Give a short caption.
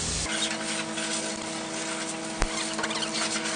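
Long-handled wrench tightening the cylinder head bolts on a Mercedes OM501 diesel engine.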